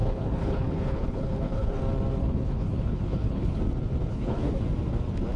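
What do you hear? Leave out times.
Yamaha F1ZR's 110 cc two-stroke single-cylinder engine running at steady high revs while cruising at speed, with heavy wind rush on the microphone.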